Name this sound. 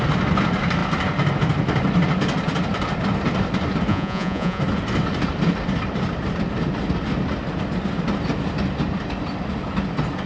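steam locomotive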